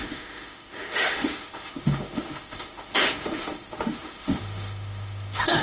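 A man catching his breath after a frantic run: a few short, scattered breathy huffs and exhales, with quiet in between. A low steady hum comes in about four and a half seconds in.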